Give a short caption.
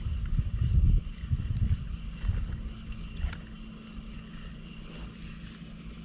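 Bow-mounted electric trolling motor humming steadily as it moves the bass boat slowly along.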